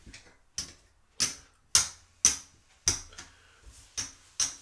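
Casino chips clicking against one another as they are picked up off the craps layout, about two sharp clicks a second. The losing bets are being taken down after a seven-out.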